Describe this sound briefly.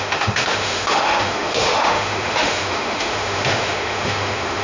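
Scattered clinks and taps of a slotted metal spoon against a nonstick wok while stirring and lifting broth, with a glass sauce bottle handled and set down. Under them runs a steady low hum from the induction cooktop.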